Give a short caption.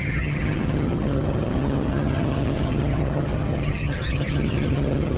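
Sodi SR5 rental go-kart's 390cc single-cylinder four-stroke engine running hard from onboard, its pitch dropping several times as the driver lifts off for corners and climbing again on the throttle.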